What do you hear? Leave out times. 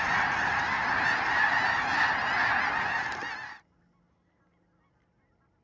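A large flock of snow geese calling in flight, a dense unbroken chorus of honks.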